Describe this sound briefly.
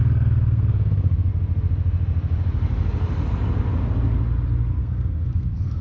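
Car climbing a steep road.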